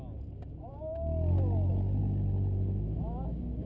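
BMW 318i (E36) four-cylinder engine picking up about a second in and running steadily as the car pulls away, with a long drawn-out excited shout over it and more voice shortly before the end.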